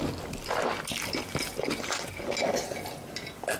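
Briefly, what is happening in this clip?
Close-miked eating sounds: a person chewing mouthfuls of mala tang, a dense run of small wet mouth clicks and smacks.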